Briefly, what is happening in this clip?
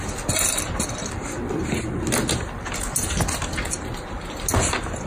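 Schnauzer eating dry kibble from a steel bowl: irregular crunches and small clinks of kibble against the bowl.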